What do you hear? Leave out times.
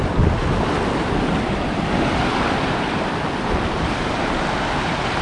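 Small waves breaking and washing up a sandy beach, a steady surf wash.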